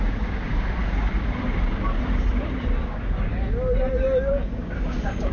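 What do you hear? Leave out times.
Steady street noise among matatu minibuses.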